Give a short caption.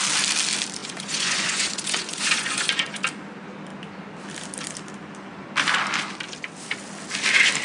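A plastic bag worn as a glove crinkling and rustling while baked cookies are scooped and clatter into a clear plastic jar, in repeated bursts of crackly rustling and small clicks over a low steady hum.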